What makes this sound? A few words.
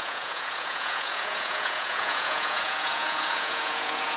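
truck horn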